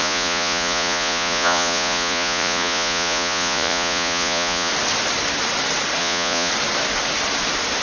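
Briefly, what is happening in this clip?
Steady rain falling: an even hiss of many drops, with small louder spatters now and then.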